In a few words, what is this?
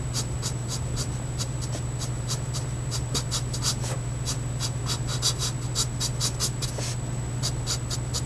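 marker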